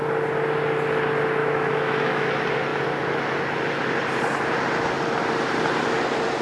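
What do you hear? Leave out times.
ACA P-50 rotating outdoor warning siren sounding a long, steady tone that drifts slowly lower in pitch.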